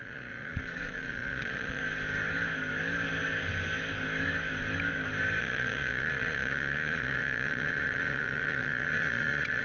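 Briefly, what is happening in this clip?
Quad bike's engine running hard at high, steady revs under full load up a steep sand dune.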